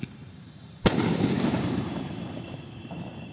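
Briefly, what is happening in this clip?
Large Diwali sky-shot firework.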